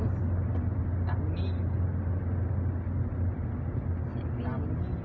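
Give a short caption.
Steady low rumble of a Toyota car's engine and tyres heard from inside the cabin while driving.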